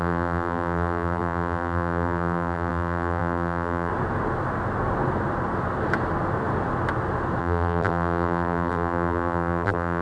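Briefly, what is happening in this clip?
Steady road and wind noise of a Volkswagen Scirocco cruising at motorway speed, heard from inside the cabin.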